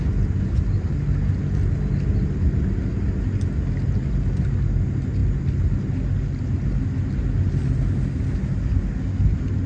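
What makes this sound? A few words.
rumble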